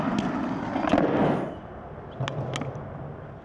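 Skateboard grinding along a metal flat bar with a rough scrape, then a loud clack of the board landing about a second in. The wheels then roll more quietly on concrete, with a few light clicks.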